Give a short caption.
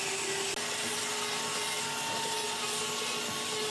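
Angle grinder fitted with a sanding disc running steadily while the disc sands the face of a wooden tabletop: a constant motor whine over a rough rubbing hiss, the whine wavering slightly in pitch.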